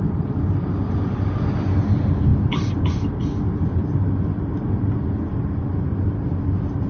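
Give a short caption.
A car being driven: a steady low rumble of road and engine noise.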